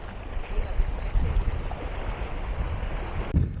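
Wind rumbling and buffeting on the microphone over a steady rush of outdoor noise, with a short lull just before the end.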